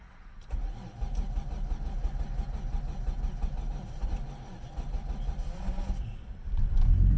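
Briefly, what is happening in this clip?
Mitsubishi 3000GT VR-4's 3.0 L V6 on a cold start.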